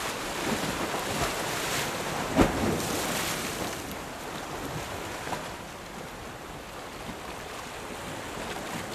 石門區尖鹿村, New Taipei City - The sound of the waves